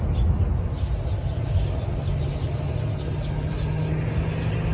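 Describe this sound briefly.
Outdoor ambience: a steady low rumble with faint, scattered bird chirps.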